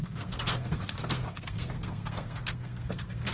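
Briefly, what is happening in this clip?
Car engine running steadily at low revs, heard from inside the cabin, with frequent knocks and rattles as the car jolts over a rough, rutted dirt track.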